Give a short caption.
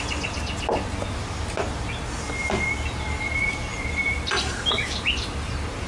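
Kitchen knife slicing eggplant lengthwise on a wooden cutting board: irregular sharp knocks as the blade meets the board.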